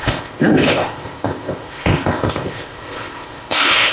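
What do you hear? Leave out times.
Irregular metal clanks and knocks of workshop steel being handled, about half a dozen loud ones, some ringing briefly.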